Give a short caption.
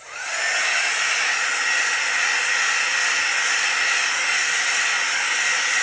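Handheld craft heat tool switched on.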